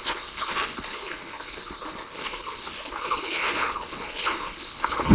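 Steady high-pitched insect drone, with footsteps rustling through forest undergrowth and a loud low thump about five seconds in.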